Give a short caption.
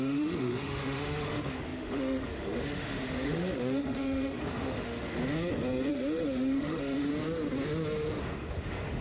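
KTM 250 SX two-stroke motocross engine heard from the rider's seat, revving hard up and down as it is ridden around the track, the pitch repeatedly climbing and dropping through throttle and gear changes.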